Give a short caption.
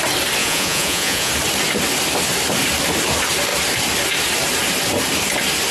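Scattered light clicks and taps at irregular intervals, over a steady hiss.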